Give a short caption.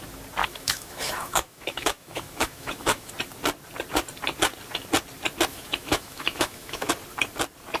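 Eating sounds.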